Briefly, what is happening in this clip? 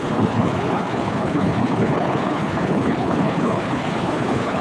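Ocean surf breaking and washing up a sandy beach.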